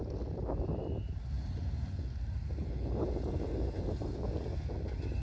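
Harley-Davidson motorcycles' V-twin engines rumbling as a column of bikes approaches, growing gently louder.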